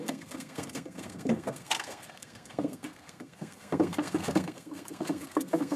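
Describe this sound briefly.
Hoop net being hauled aboard a boat with fish inside: irregular knocks and patters as the net's hoops hit the boat floor, fish flop in the mesh and water runs off the netting.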